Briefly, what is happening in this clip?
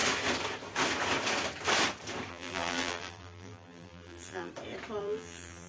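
Plastic shopping bag rustling and crinkling in irregular bouts as groceries are pulled out of it.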